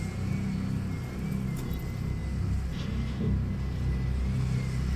Rubbing Glances - Visit #4
Construction site of the old Military base Molitor
Nancy, France